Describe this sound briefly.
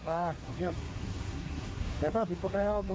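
A person's voice in two short phrases.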